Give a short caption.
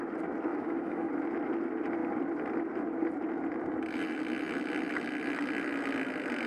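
Steady rush of wind and tyre noise while riding a bicycle, rising and falling a little with speed.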